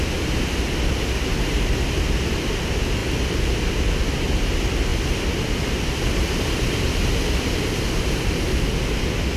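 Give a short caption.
A waterfall's water rushing in a steady, unbroken roar.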